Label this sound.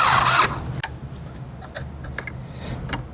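electric screwdriver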